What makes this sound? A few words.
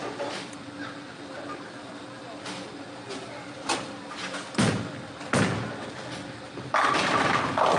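bowling ball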